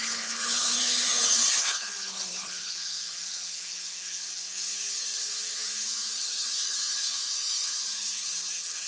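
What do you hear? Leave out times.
Zenoah two-stroke petrol engine of a radio-controlled racing boat running at speed, its pitch rising and falling again and again as the boat runs past and turns, with hiss from the hull and spray.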